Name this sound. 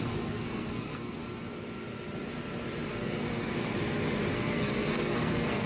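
machine hum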